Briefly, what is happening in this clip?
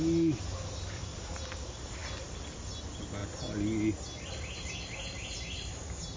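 Insects chirping in short pulsed trills that come and go, over a steady outdoor background hum. A few brief voice-like calls cut in.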